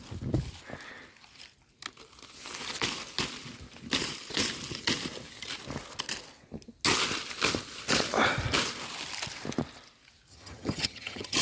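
A wooden stick knocking snow off snow-laden loquat branches, with sharp clicks of the stick on the branches and crackling, rustling leaves. It comes in irregular bursts with short lulls between.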